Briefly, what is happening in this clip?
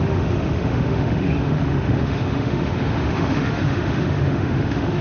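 Steady rumble of roadside traffic noise.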